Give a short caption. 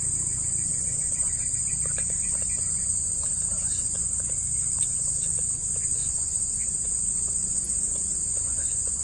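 Steady, high-pitched insect chorus that drones on without a break, with a few faint clicks.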